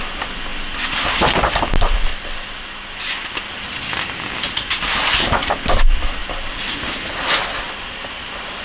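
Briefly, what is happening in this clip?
Pages of a large printed book being turned and pressed flat by hand: several papery swishes and rustles.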